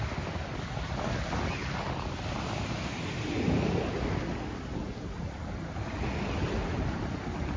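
Small waves breaking and washing up the sand in a steady rush of surf.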